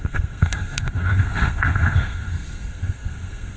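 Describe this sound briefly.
A scale RC rock crawler climbing bare rock.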